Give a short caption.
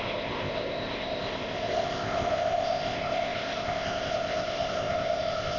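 C-5 Galaxy's turbofan engines running on the ground: a steady jet roar with high whines that climb slowly in pitch.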